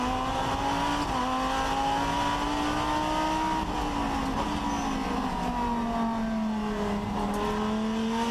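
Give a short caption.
Lamborghini Gallardo GT3 race car's V10 engine heard from inside the cockpit, running steadily at speed.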